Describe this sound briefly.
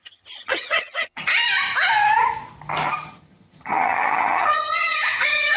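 A puppy yipping and whining in a run of short, high-pitched cries.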